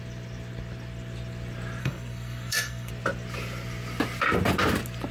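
Sharp hard clinks and taps, a few single ones and then a quick cluster past the middle, from a phone being handled against the aquarium glass. Under them runs the steady low hum of the air pump driving the tank's sponge filters.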